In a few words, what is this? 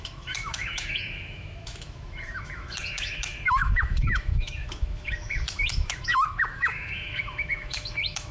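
songbird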